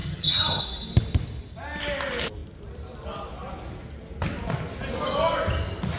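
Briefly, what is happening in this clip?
Volleyball rally in an echoing gymnasium: several sharp slaps of the ball being hit.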